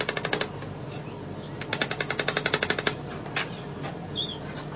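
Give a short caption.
Chef's knife rapidly chopping garlic on a plastic cutting board.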